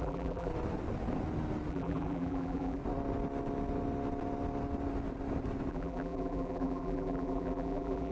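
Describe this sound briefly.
Kawasaki Z900's inline-four engine running steadily at cruising speed, heard with heavy wind rush.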